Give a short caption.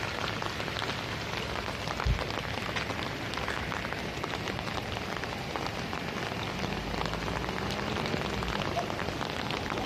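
Steady rain falling on floodwater and wet ground, an even hiss dotted with many sharp, close drop ticks.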